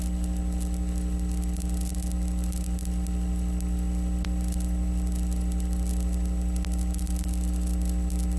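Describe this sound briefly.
Steady electrical hum with a faint hiss, broken by scattered sharp clicks. The footage has no soundtrack, so this is noise from the recording and transfer chain rather than from the game.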